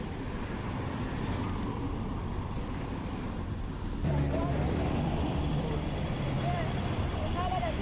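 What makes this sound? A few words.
car traffic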